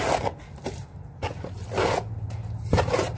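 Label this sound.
trowel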